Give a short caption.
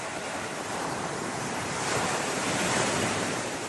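Ocean waves and wind.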